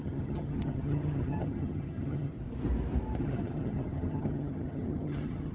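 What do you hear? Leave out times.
Many distant fireworks going off across a city at once, merging into a continuous rumble of overlapping bangs, with a few louder thumps standing out.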